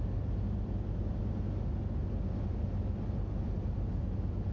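Steady low hum of a car ferry's engines while it is underway, with an even hiss of noise over it.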